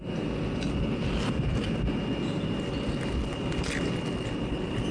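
Crisp deep-fried samosa pastry crackling a few times under the fingers as it is picked up and pressed, over a steady low handling rumble.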